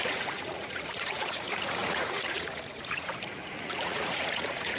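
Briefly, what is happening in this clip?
Shallow seawater sloshing and splashing around the legs of someone wading in from the beach.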